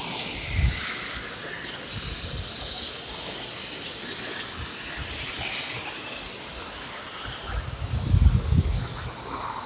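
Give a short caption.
Oxy-fuel cutting torch hissing steadily as its oxygen jet bevel-cuts steel plate on a motorised circle-cutting rig.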